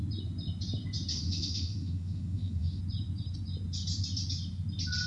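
Small songbird chirping in quick, high trilled bursts, several times over, with a steady low hum underneath.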